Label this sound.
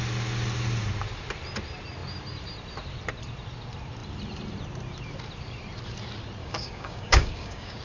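car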